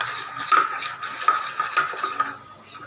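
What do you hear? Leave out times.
Metal spoon stirring and scraping thick red paste around a plastic bowl.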